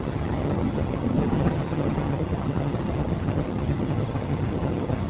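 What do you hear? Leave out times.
Diesel-hauled passenger train running along the track, a steady rumble of wheels on rail mixed with wind rushing past an open carriage window.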